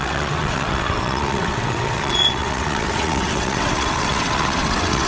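Steady low engine rumble of road vehicles, with a small step-through motorcycle riding past close by. A brief high-pitched chirp sounds once, a little under halfway through.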